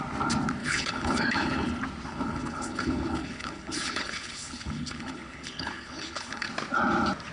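Tennis rally on a hard court: sharp racket strikes and ball bounces every second or so, with players' footsteps on the court, and a short shout near the end as the loudest sound.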